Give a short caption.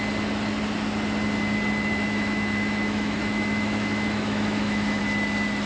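Case IH 7120 combine harvester running under load while cutting wheat: a steady, loud engine drone with a constant high whine over it.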